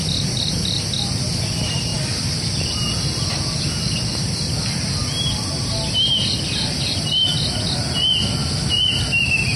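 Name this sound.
insects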